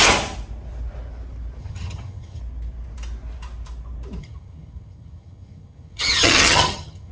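Cordless driver running in two short bursts, one just after the start and one near the end, driving small hex-head timber screws through a steel joist hanger into a timber beam.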